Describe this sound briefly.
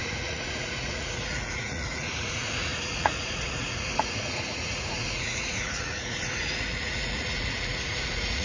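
Butane mini torch with a hot-air tip hissing steadily as it heats shrink tubing on a wire.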